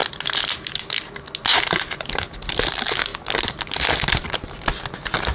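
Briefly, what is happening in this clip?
Foil wrapper of an Upper Deck hockey card retail pack being torn open and crinkled by hand.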